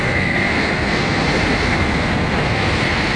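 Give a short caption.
N700-series Shinkansen high-speed train passing at speed on a viaduct.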